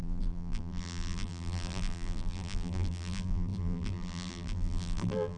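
Inside a Mercedes C230 in slow city traffic: a steady low engine hum with passing bursts of road and traffic hiss, and faint regular ticks at first. A single sharp click with a short ring sounds about five seconds in.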